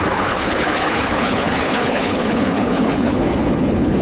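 A formation of KAI T-50 Golden Eagle jet trainers passing close overhead: a loud, continuous jet engine roar that drops lower in pitch as the jets go by and move away.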